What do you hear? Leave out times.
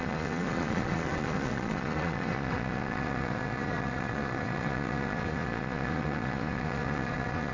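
Small electric motor and propeller of an RC plane on a 2S battery, heard from the onboard camera, whining at a steady pitch.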